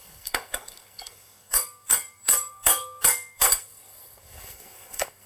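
A metal wire whisk rapped six times against the rim of a glass mixing bowl, about three knocks a second, each with a brief ringing clink, to knock off the thickened whipped cream. A few lighter clinks come before and one after.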